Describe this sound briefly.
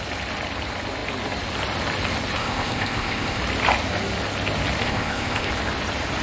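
Stir-frying in a wok, with a few sharp spatula clicks against the pan.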